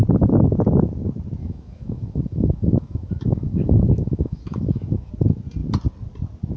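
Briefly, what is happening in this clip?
Tennis rally.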